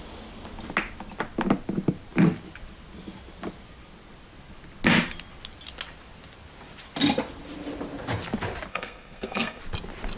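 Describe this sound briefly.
Pliers and small metal parts clicking and clacking as a bucket seat's trim cable and tension spring are worked loose.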